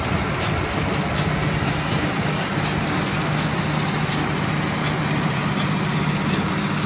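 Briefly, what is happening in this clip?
Tractor engine running steadily while towing a 1982 Vermeer 605 Super F round baler, with the PTO-driven baler running behind it. A regular light clicking from the machinery repeats throughout.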